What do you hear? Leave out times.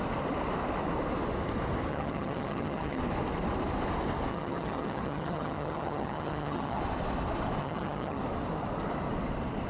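Steady wash of sea waves with wind buffeting the microphone, an even rushing noise with no clear rises or breaks.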